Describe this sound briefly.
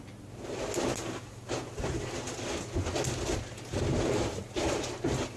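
Magnetic rod-and-ball structure of steel rods and steel balls being handled: scattered light metallic clicks at irregular intervals, with a few duller bumps and soft rubbing of hands on the structure.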